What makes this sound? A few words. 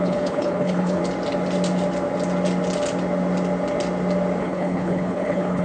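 machine hum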